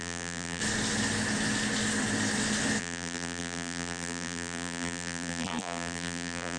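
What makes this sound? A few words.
room hum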